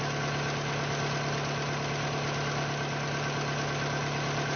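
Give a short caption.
Chinese mini lathe running steadily.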